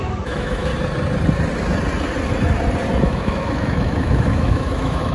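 Motor vehicle engine idling steadily, a low even running sound, while stopped at a closed railway level crossing.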